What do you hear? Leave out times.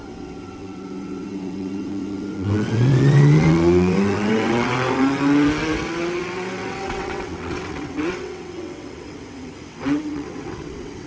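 Porsche 911 flat-six engine making a full-throttle pull on a chassis dyno. It runs steadily in gear.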